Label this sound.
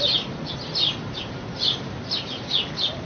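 chicken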